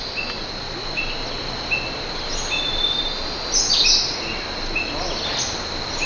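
Forest ambience: a steady high insect drone, a short chirp repeating about every three-quarters of a second, and a few louder bird calls that sweep downward.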